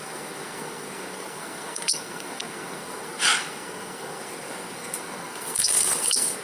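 Young parrotlet giving short, high-pitched squeaky chirps: a quick pair about one and a half seconds in and two louder ones around five and a half seconds in, the second the loudest. Just before the last chirps comes a brief flutter of her wings.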